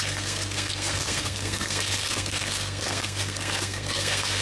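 Tissue paper rustling and crinkling in repeated short bursts as it is handled and unfolded by hand.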